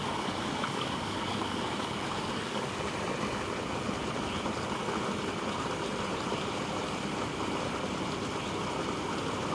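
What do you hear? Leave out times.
Steady rush of flowing water.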